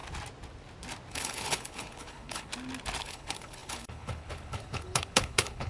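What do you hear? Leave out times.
Soft rustling and crinkling.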